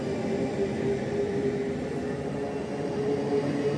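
SNCB AM08 (Siemens Desiro ML) electric multiple unit running past along the platform, with a steady rumble and a whine that rises in pitch partway through.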